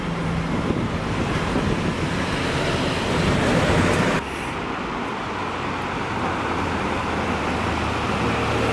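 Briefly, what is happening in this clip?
Street traffic.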